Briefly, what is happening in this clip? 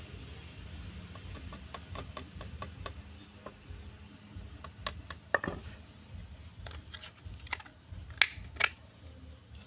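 Machete (parang) blade working a wooden stick: scattered sharp knocks as the blade strikes the wood.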